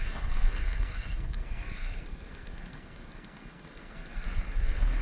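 Low rumbling buffeting on the camera microphone, with faint rapid ticking from a fishing reel being wound while a hooked salmon is fought. The rumble eases in the middle and comes back strongly about four seconds in.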